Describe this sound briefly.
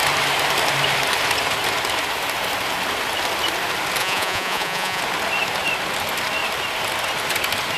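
HO scale model trains running on the layout track: a steady rattling hiss of wheels and motors.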